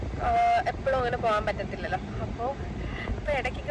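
A woman talking over the steady low rumble of a moving car, heard from inside the cabin.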